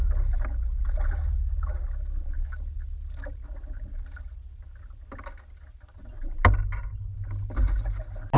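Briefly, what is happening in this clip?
Wind and water noise on a small outrigger boat at sea: a steady low rumble.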